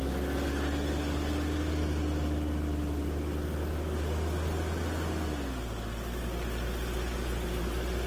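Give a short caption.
Toyota Land Cruiser Prado 150 series driving slowly up a rough dirt track: a steady low engine drone under tyre and track noise.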